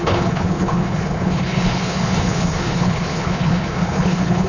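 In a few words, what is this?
pan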